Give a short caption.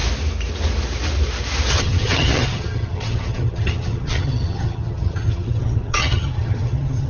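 A metal spoon clinking against a metal pot.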